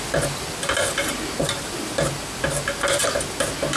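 Metal spoon stirring in a small metal pot of melted wax and petroleum jelly, making a series of faint, irregular clicks against the pot.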